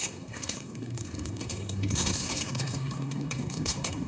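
Wet squishing and sloshing as a hand squeezes soaked tamarind pulp in water in a metal pot, with irregular light clinks against the pot.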